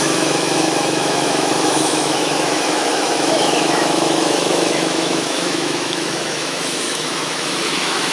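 Steady hum of a motor vehicle engine running, under an even background hiss.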